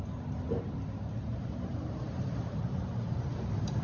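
Low, steady rumble of heavy machinery running, with one faint click near the end.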